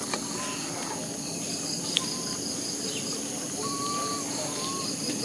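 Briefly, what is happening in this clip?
Outdoor insect chorus: a steady high buzz with trains of quick, even chirps. Scattered short whistled calls rise and fall over it.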